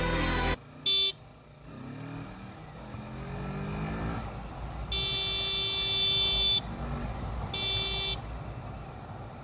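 Kawasaki Ninja 650 parallel-twin engine rising in pitch as the motorcycle accelerates, with wind and road noise. A vehicle horn sounds three times: a short toot, a long blast of about a second and a half, then a short blast.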